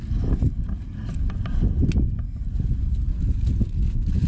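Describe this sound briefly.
Steady low rumble of wind buffeting the microphone.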